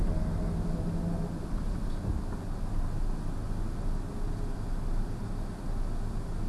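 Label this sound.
van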